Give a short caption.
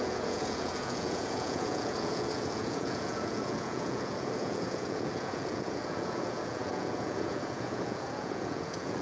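Steady city street ambience on a pedestrian street: a constant din of distant traffic and people, with no single sound standing out.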